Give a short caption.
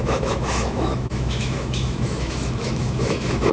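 Chef's knife sawing through orange peel and flesh on a plastic cutting board.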